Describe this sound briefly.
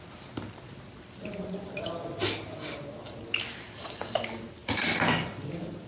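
Raw shrimp being peeled by hand: faint, scattered wet clicks and crackles as the shells are pulled off.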